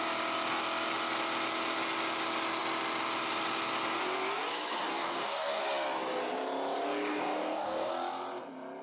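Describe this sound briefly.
Ford Mustang drag-racing engines on the starting line, running at a steady note.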